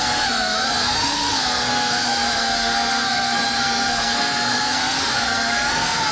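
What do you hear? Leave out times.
GEPRC Cinelog 35 cinewhoop's brushless motors and ducted propellers whining in flight, the pitch rising and falling as the throttle changes.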